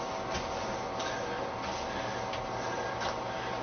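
Steady low hiss of a quiet room with a few faint, scattered ticks from a window-cleaning pole and squeegee being handled.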